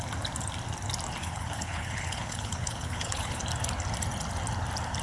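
Water pouring steadily from a pond filter's return pipe into a small pond, a continuous splashing trickle over a low steady rumble.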